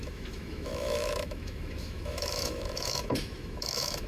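Hands working a metal Lewmar sailing winch as it is put back together: short scraping and rattling sounds of metal parts, with one sharp metallic click about three seconds in. A steady low rumble runs underneath.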